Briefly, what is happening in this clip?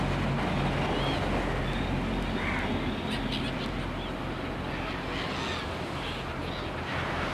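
Ocean surf breaking on the shore: a steady rushing noise that swells and eases slightly.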